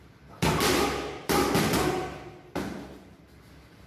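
Boxing gloves striking focus mitts: four sharp smacks, the middle two in quick succession, each echoing briefly in the hall.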